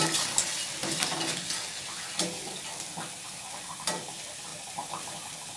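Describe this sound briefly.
Egg bondas frying in hot oil with a faint sizzle, while a steel slotted spoon scrapes and clinks against the pan as they are lifted out.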